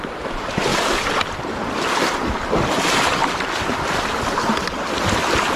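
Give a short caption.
Water splashing and swishing in uneven surges, with a few short sharp splashes.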